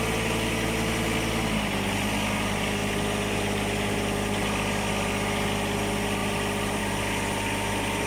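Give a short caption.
John Deere compact tractor's three-cylinder diesel engine running steadily.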